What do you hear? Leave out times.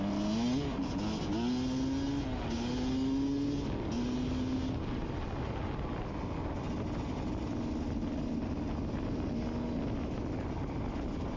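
Enduro motorcycle engine under way.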